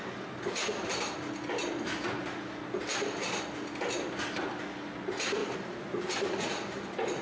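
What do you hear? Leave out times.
Bucket denester running: plastic pails pulled one by one off a stack and dropped onto a belt conveyor.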